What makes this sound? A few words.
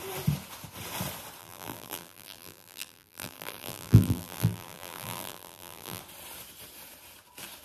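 plastic bag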